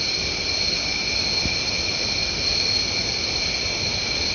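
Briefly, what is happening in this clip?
Crickets calling in a steady chorus, heard as two constant high-pitched tones, over a low wind rumble on the microphone.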